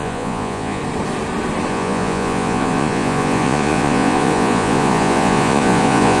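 Running noise of two passenger trains moving side by side on parallel tracks, heard at an open coach door, with a steady fan-like hum from an electric locomotive's cooling blowers. The sound grows steadily louder as the locomotive comes alongside.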